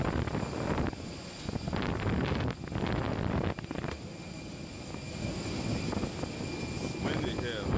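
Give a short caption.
Loud aircraft noise on an airport apron: a continuous rushing roar with a faint steady high whine running through it, swelling and dipping as the phone moves, with wind buffeting the microphone.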